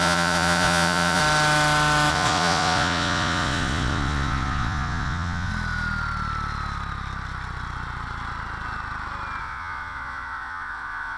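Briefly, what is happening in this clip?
Compass 6HV electric RC helicopter running at steady head speed with a strong motor whine.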